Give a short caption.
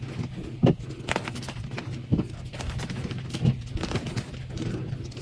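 Dried pasted blocks of gym chalk being crunched and crumbled: an irregular run of crisp crunches and crackles, with a few sharper, louder snaps.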